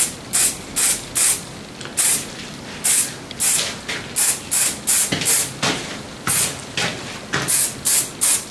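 Aerosol hairspray can sprayed in a rapid string of short hissing bursts, about two or three a second with a few brief pauses, as a finishing spray to fix a styled quiff.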